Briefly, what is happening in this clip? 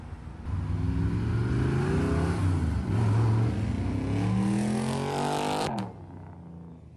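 Show cars, among them a late-model Ford Mustang, a first-generation Chevrolet Camaro and an Austin-Healey roadster, drive off one after another, their engines revving up as each accelerates past.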